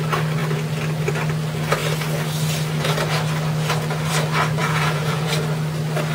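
Scissors snipping through a printed paper sheet: a run of short, irregular cuts with paper handling, the loudest cut near the end. A steady low hum runs underneath.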